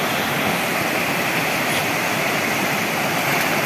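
Shallow rocky stream rushing over a small cascade: a steady, even rush of water.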